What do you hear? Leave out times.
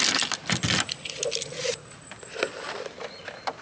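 Hands opening a caravan's drawbar gas locker and handling the gas cylinder: a string of clicks, knocks and light rattles.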